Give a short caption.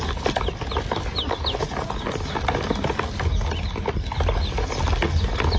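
A crowd of ducklings peeping continually, many short high chirps overlapping, with small scrabbling clicks as they move about in a plastic basin.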